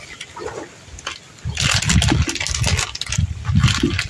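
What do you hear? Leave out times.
Crinkling and rustling of a plastic Parle-G biscuit wrapper being torn open and handled, with light clicks and clatters as the biscuits slide out into a clay bowl.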